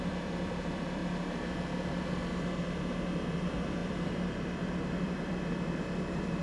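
Steady, even mechanical hum with a faint hiss, unchanging throughout; the excavator's engine is not yet running.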